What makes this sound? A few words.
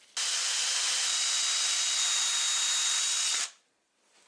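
power tool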